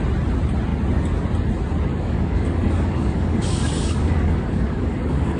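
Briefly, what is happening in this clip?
Class 37 diesel locomotive 37422.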